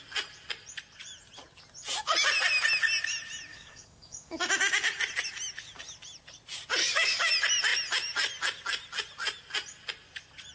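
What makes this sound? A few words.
laughter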